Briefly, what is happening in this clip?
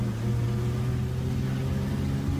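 Race car engine heard from inside the cabin on a wet circuit.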